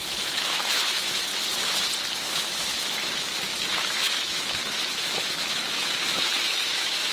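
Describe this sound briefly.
Pieces of field rat coated in minced lemongrass and chili deep-frying in a large wok of hot oil: a steady, dense sizzle with fine crackling.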